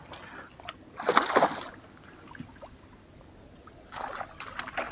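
A hooked carp thrashing at the water's surface, splashing in two bursts: one about a second in, and another from about four seconds in.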